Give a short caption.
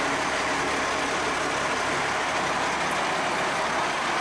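Fire engine's diesel engine running, a steady loud drone.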